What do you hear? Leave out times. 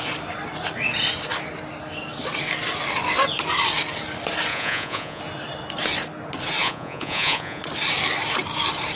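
Metal spatula stirring and scraping around a metal kadai of thick, milky palm-fruit pudding, in irregular strokes with a few sharp clinks against the pan.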